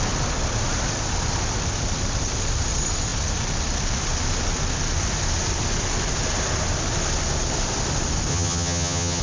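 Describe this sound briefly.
City street traffic: a continuous wash of vehicle engines and road noise.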